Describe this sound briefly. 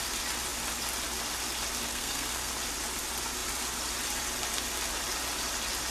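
Steady rain falling on a wet hard surface.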